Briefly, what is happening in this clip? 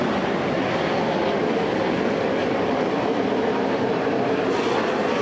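A field of winged sprint car engines circling a dirt oval, many engines running at once with their pitches rising and falling over one another in a loud, continuous mass of engine sound.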